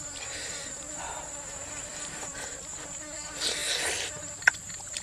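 Insects buzzing in a steady, high-pitched drone, with a brief soft noise about four seconds in.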